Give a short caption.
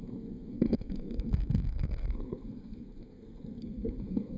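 Underwater sound picked up by a waterproof camera held below the surface while snorkeling: a steady muffled low rumble of moving water with scattered clicks.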